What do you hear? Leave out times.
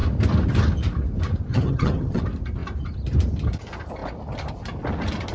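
Farm ute towing a grain feeding trailer over a bumpy paddock: a low rumble with many small rattles and knocks.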